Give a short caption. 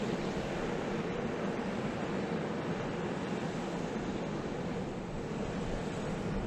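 Aircraft turbine running steadily on the ground: a constant rush with a steady hum underneath and no change in pitch.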